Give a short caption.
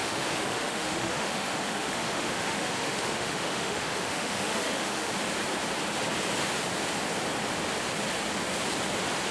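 Whitewater rapids rushing, a loud, steady wash of churning river water.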